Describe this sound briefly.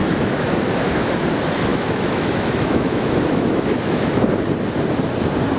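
Strong, gusty hurricane wind buffeting the microphone over breaking surf, a steady loud rush without a break.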